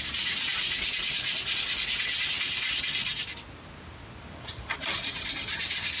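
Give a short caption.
Sandpaper on a hand sanding block rubbed quickly back and forth over the bare wood of a wooden clamp jaw. The strokes come in two bouts.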